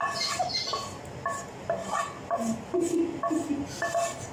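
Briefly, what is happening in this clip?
A wooden spatula knocking and scraping against a nonstick skillet as meat sauce is scraped out into a baking dish.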